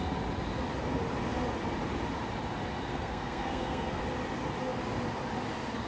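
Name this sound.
train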